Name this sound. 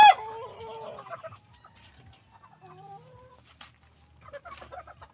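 rooster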